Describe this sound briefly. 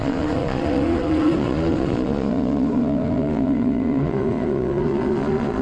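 Sportsman late model race car's V8 engine heard from inside the cockpit at racing speed.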